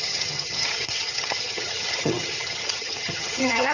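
Chopped onions sizzling in hot oil in a nonstick pan, stirred with a wooden spatula that knocks and scrapes against the pan a few times.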